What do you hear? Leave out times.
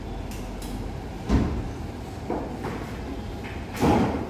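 A few knocks and clunks over a steady low background hum.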